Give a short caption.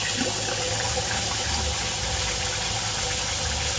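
Kitchen faucet running into a sink as rice is rinsed in a plastic rice strainer bowl, the water splashing through the strainer onto the sink bottom.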